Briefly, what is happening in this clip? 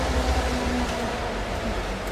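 A low, steady engine rumble.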